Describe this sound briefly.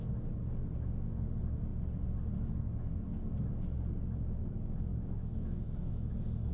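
Bus engine and road rumble: a steady low drone.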